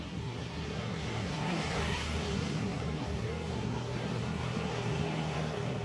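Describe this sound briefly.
Road traffic.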